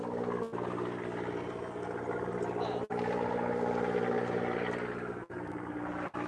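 Fishing boat's engine running with a steady, even drone.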